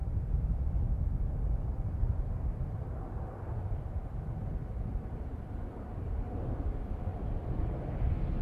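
Jet engines of a Boeing 787-10 climbing out after takeoff, heard from the ground as a steady deep rumble with a faint hum above it.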